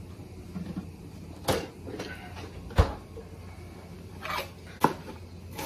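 A few separate knocks and clicks of utensils being handled on a kitchen counter, the loudest about three seconds in. Near the end, a large kitchen knife knocks down twice on a wooden cutting board as it starts cutting through a cooked tuna steak.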